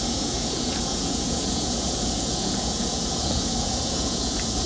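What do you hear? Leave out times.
A steady, high-pitched chorus of annual cicadas droning without a break.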